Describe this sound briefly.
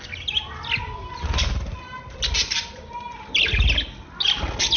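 A flock of budgerigars chirping and chattering, a steady run of short, high, irregular calls from many birds at once, with occasional low thumps.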